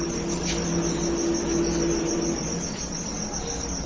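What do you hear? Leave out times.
A cricket trilling steadily, a continuous high, finely pulsing chirp, with a few faint scratches of a marker on a whiteboard.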